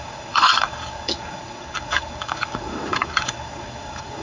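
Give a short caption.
Small, light clicks and ticks of metal tweezers picking steel lock pins out of a brass lock plug and setting them down in a pin tray.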